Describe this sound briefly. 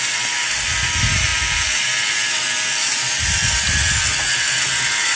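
Lego Technic automaton driven by a small Lego electric motor.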